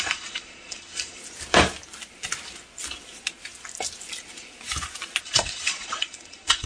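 Raw marinated steak squishing and slapping wetly as a gloved hand turns and rubs it in a bowl, with one sharp, loud slap about one and a half seconds in.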